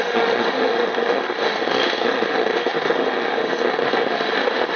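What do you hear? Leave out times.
Steady static hiss and rushing noise from a 1970 Motorola solid-state AM/FM clock radio's speaker as its tuning dial is turned between stations, with a few crackles.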